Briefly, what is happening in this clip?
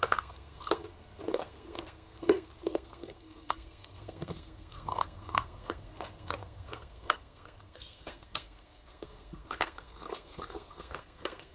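Sharp, crisp crunches of an unglazed baked-clay pot being bitten and chewed close to the microphone.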